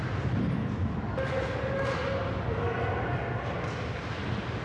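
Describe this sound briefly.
Live ice hockey play: skates scraping and stopping on the ice, thuds of bodies and puck against the boards, and players shouting.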